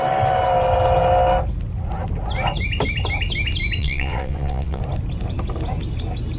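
A steady held tone for about a second and a half, then a bird singing a quick run of about seven short chirps, with scattered fainter chirps afterwards over a low steady rumble.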